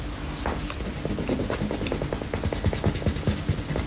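A pink marker scratching over paper in quick back-and-forth colouring strokes, about ten a second, after a single tap of the tip on the page.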